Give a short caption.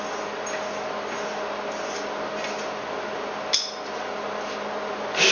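Hand wire brush scrubbing a fresh MIG fillet weld on steel plate, descaling the joint in quick repeated strokes over a steady hum.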